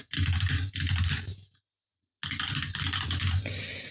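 Typing on a computer keyboard: two runs of quick keystrokes with a short pause between them, entering a password and an email address.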